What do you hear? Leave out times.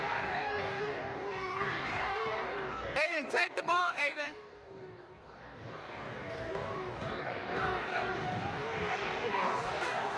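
Basketballs bouncing on a hardwood gym floor among the chatter and shouts of players and spectators, echoing in a large hall.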